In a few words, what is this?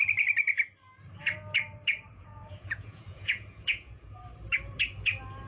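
bulbul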